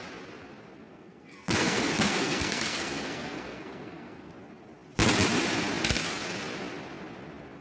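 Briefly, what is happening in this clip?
A 200-gram, 25-shot fanned salute cake firing its shots in sequence.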